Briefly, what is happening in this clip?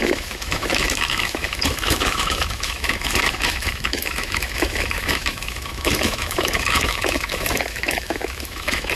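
Kick scooter rolling along, its wheels rattling with many irregular clicks and ticks over a steady low rumble.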